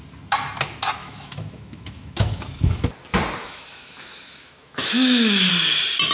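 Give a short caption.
Things being handled in a refrigerator's door shelves and bins.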